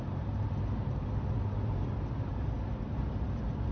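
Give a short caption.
Inside a car's cabin at speed: the engine drones steadily over loud tyre and wind roar.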